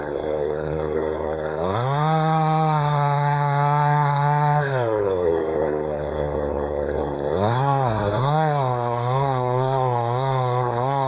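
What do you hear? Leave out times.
MTX 4540 45 cc two-stroke chainsaw with a 15-inch bar and full-chisel .325 chain, bucking a birch log. It revs high with a wavering pitch.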